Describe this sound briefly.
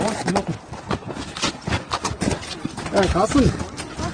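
People talking, with many short, sharp knocks and clicks scattered through the talk.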